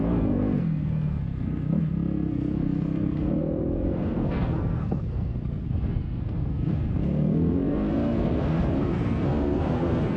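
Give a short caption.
Enduro motorcycle engine ridden hard on a dirt trail, its revs climbing and dropping again and again as the rider accelerates, shifts gear and backs off.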